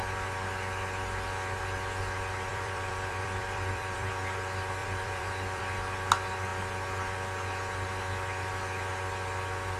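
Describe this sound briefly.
A steady hum of several even tones over a low drone.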